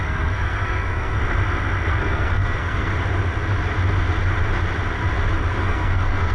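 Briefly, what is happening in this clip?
Wind buffeting the microphone of a rider-mounted action camera as a mountain bike rolls along a paved road, a steady rushing rumble that swells and dips.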